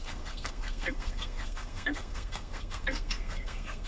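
Retrol model steam beam engine running on steam: a rapid, regular ticking from its moving parts, with a stronger beat recurring a little under once a second. It is still warming up, spattering condensate and steam from the exhaust.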